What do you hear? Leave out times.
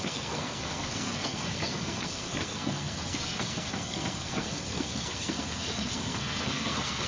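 Steam locomotive hauling a passenger train away, its exhaust and the running gear making steady noise with many small ticks.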